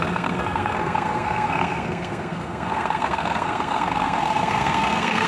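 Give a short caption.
Tata Ace Mega mini truck driving up and passing close by, its engine running steadily and growing louder as it nears.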